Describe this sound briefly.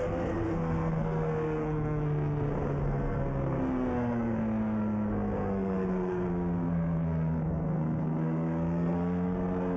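The Ferrari F430 GT's V8, heard loud from inside the cabin at racing speed.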